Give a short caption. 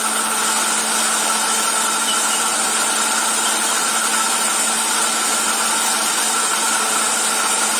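Countertop blender running steadily at full speed, its motor whining as it purées green corn kernels, sausage and garlic with a little water into a thick paste.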